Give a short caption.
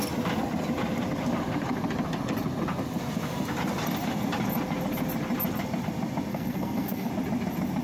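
Hyundai crawler excavator's diesel engine running steadily, with a thin steady whine above the deep rumble and a few short knocks.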